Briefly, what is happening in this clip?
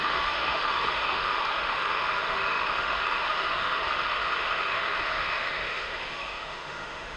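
HO scale model freight train running past close by.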